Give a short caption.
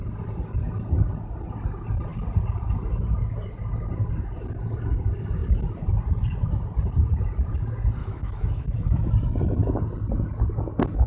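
Inside a car at motorway speed: a steady low rumble of engine and tyre road noise.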